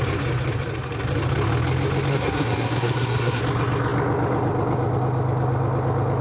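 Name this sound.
diesel engine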